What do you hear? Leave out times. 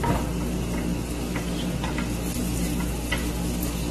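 Butter sizzling as it melts in a hot frying pan, stirred with a silicone spatula. A few soft scrapes and taps against the pan come through.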